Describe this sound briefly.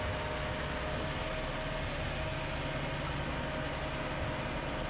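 Engines running steadily.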